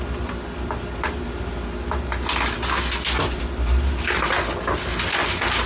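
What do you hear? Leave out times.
Paper rustling as the pages of a picture book are handled and turned, in several short rustles with small taps.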